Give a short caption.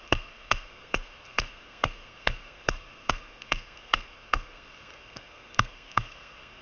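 Batoning: a short log knocking on the spine of a large knife to split a stick of firewood.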